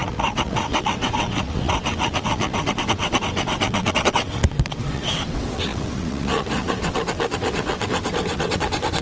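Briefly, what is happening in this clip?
Steel Pilot italic fountain-pen nib writing on notebook paper, picked up very close by a lapel mic lying on the page.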